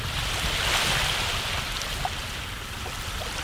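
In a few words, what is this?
ocean waves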